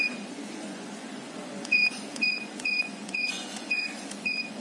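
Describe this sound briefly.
Keypad beeps from a Palmtec handheld billing machine as keys are pressed to enter an operator password. There is one short, high-pitched beep.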